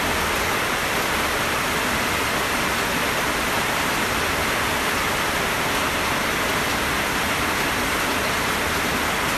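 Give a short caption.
Steady rain falling, a dense, even hiss that holds at the same level throughout.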